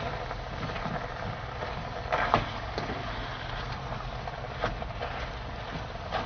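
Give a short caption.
A spoon stirring marrow, onion and flour in a saucepan, with a few scrapes and sharp knocks against the pan at intervals, over a steady hiss.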